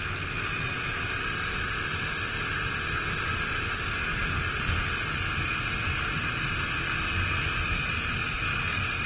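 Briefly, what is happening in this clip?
Motorcycle engine running at a steady cruising speed with wind rushing past, the rider's view of the road ahead. The sound holds even throughout.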